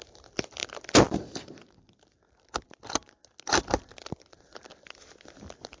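A Thompson/Center Compass .308 bolt-action rifle fires one shot a little under a second in, and its bolt is worked about two and a half seconds later. Rain ticks on the microphone in small irregular clicks throughout.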